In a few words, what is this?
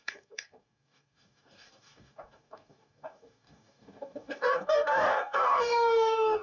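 rooster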